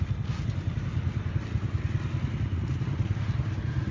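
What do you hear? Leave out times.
Steady low rumble of motorbike engines running, with a few light clicks and clinks of a metal spoon against a pot.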